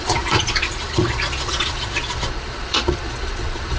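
Paintbrush being rinsed in a water jar: a few sharp taps of the brush against the jar, the strongest about half a second in and about three seconds in, with small drips and ticks of water between them.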